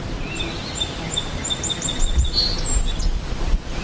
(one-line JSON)
{"title": "Wikiwemikong, Ojibwe First Nation, Manitoulin Island, Ontario - Wikiwemikong, Ojibwe First Nation, Manitoulin Island, Ontario", "date": "2009-07-11 04:30:00", "latitude": "45.53", "longitude": "-81.85", "altitude": "190", "timezone": "Europe/Berlin"}